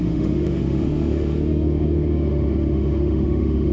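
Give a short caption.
Sport ATV's single-cylinder four-stroke engine running under way.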